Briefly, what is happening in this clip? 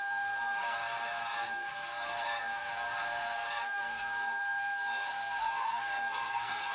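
Homemade metal lathe turning a steel spindle shaft, the tool taking a cut: a steady high whine over a metallic hiss.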